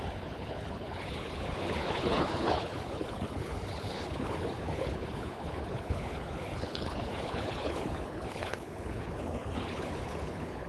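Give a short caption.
River rapids rushing steadily.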